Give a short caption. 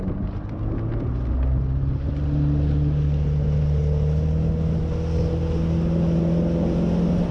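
Bass boat's outboard motor speeding up.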